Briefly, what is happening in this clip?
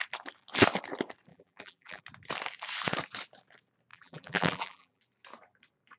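A Magic: The Gathering booster pack's foil wrapper crinkling and crackling as it is torn open by hand, in a run of short bursts.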